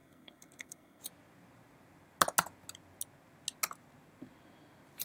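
Computer keyboard keys typed in short runs of two or three clicks with quiet gaps between; the loudest run comes about two and a half seconds in.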